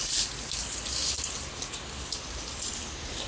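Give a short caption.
Goat grazing close by: irregular snaps and crunches as it bites off and chews weeds.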